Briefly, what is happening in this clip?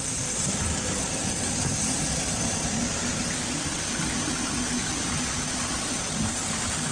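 Bathroom sink faucet running steadily, water splashing over hair and scalp as texturizer is rinsed out.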